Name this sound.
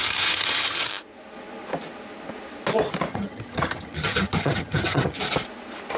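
welder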